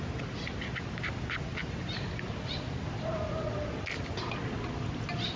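Small clicks and taps from a matchbox and matches being handled over a glass bowl of water, with one sharper click about four seconds in. An animal's held call sounds in the background just before that click.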